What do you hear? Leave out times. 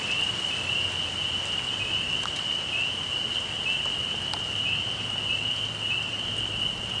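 Steady hiss of rain with a few scattered drips, under a continuous high-pitched animal chorus: many small calls merging into one unbroken high tone.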